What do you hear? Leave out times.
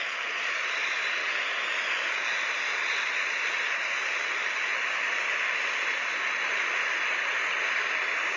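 Hot oil sizzling steadily as breaded pieces of food deep-fry in a small camping pot.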